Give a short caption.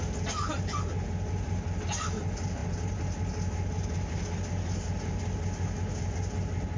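GMCU-15 diesel locomotive running steadily with a deep engine drone, its wheels rolling over the rails with light clickety-clack.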